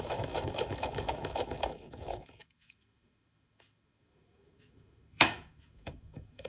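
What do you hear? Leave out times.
A felt-tip pen drawn round and round in a plastic Spirograph gear inside a ring template on paper: a steady scratchy rubbing of pen tip, paper and meshing plastic teeth. It breaks off for a few sharp clacks as the pen is changed.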